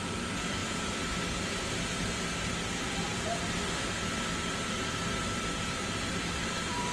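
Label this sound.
air bearing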